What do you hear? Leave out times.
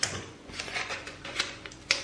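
Taking apart an antique wall-mounted coffee grinder: irregular clinks, taps and scrapes of its ceramic canister and metal grinder housing against each other and the wooden board, with a screwdriver working a screw.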